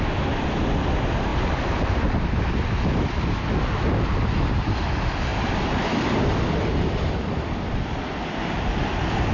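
Sea waves breaking on rocks and the shore, with wind buffeting the microphone: a loud, steady rush with heavy low rumble.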